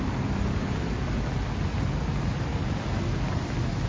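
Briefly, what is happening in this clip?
Road traffic on a wet street: vehicle engines passing over a steady hiss of rain and tyres.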